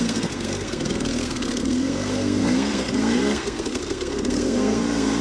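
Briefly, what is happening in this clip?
A vehicle engine running under way, its pitch rising and falling again and again as the throttle is opened and closed.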